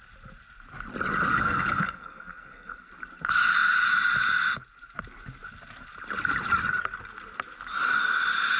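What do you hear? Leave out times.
Scuba diver breathing through a regulator.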